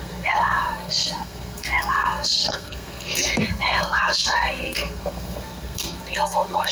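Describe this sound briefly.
Soft, close whispering in short broken phrases.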